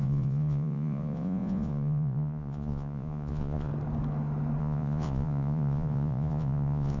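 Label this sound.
car engine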